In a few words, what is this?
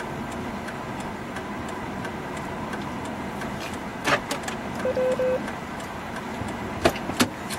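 vehicle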